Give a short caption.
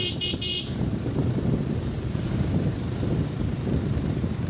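Motorcycle running along the road with steady engine and road noise, its horn beeping in quick pulses.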